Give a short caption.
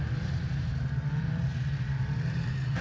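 Snowmobile engines running, a steady engine drone throughout.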